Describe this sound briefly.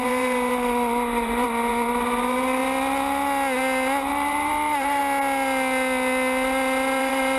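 Suzuki GSX-R600 race bike's inline-four engine at racing revs, heard from on board.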